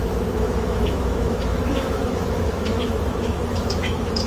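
Honey bees from a populous colony humming around an open hive: a faint, steady drone, with a few light ticks scattered through the second half.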